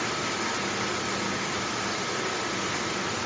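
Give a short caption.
Large commercial dishwashing machine running: a steady rush with a low hum and a thin constant whine above it, unchanging throughout.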